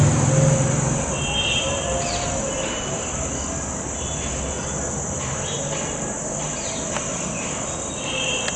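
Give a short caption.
Steady high insect drone with scattered short bird chirps and whistles.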